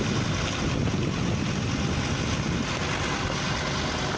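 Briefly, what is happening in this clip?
4x4 driving along a dirt track: steady engine and tyre noise mixed with wind rushing over the microphone.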